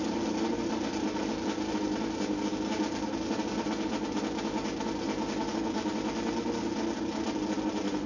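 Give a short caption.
Small open-wheel race car's engine running loud and rough just after starting.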